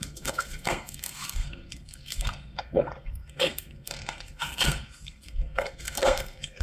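Thin plastic water bottle crackling and crinkling in the hand as it is lifted, squeezed and drunk from, in irregular sharp crackles with a few louder snaps.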